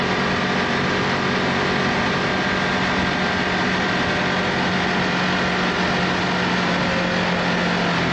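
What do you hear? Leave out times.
Ducati Multistrada V2S's 937 cc L-twin engine running steadily under way, over a steady rush of wind noise.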